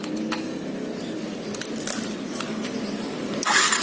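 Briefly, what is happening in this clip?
Yamaha Byson's single-cylinder engine idling with a light, quick tek-tek clatter from the engine, a sound the owner finds abnormal and puts down to worn parts, perhaps along with a worn piston.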